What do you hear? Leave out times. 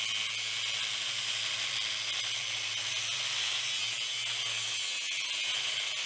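Angle grinder with an abrasive cutoff wheel cutting through a steel axle rod, a steady high grinding sound.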